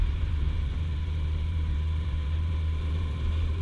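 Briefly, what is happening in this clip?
Suzuki GSF1250S Bandit's inline-four engine running at a steady cruise on a street ride.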